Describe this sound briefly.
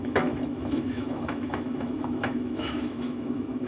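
Dishwasher drain hose being worked by hand onto the sink drain's branch fitting: scattered light clicks and knocks of the hose and its clamp against the pipework, over a steady low hum.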